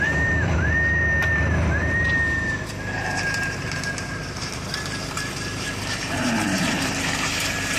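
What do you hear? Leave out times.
A herd of Guzerat zebu cattle on the move along a gravel road, a steady shuffle of hooves and bodies.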